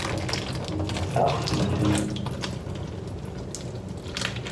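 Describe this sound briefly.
Water trickling and splashing into a stainless steel kitchen sink, with small clicks from handling.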